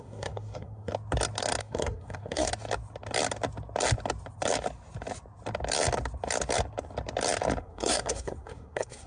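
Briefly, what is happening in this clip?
Socket wrench ratcheting in quick runs of sharp clicks as an 8 mm bolt holding the blower motor is backed out, with a few handling knocks against the plastic housing.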